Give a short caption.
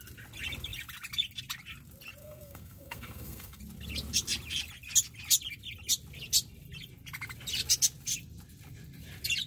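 A flock of budgerigars chattering with quick high chirps while pecking at seed, with wings fluttering now and then.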